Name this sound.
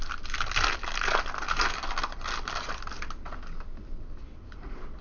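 foil wrapper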